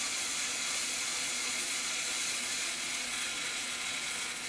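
Cordless electric screwdriver whirring steadily at constant speed as it backs a T-10 security Torx screw out of a battery pack's plastic case.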